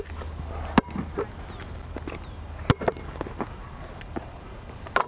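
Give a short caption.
Basketball bouncing on an outdoor asphalt court.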